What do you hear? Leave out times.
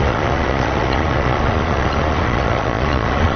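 Airport crash fire truck engine running steadily with a low hum under the rushing hiss of hose spray.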